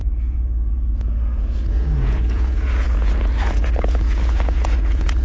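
Chevrolet Silverado pickup's engine idling steadily, warming up to defrost the frosted truck. From about one and a half seconds in, scattered clicks and rustling sound over the idle.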